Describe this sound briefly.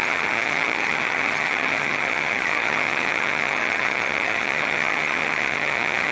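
Steady, loud rush of water from a stream flowing through the cave, an even roar with no break.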